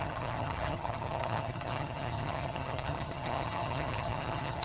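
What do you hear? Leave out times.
Steady noise of a mountain bike being ridden along a dirt track: wind and tyre noise on the camera's microphone.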